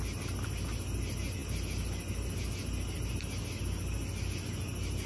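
Steady chorus of crickets or similar night insects chirring, with one short click just under three and a half seconds in.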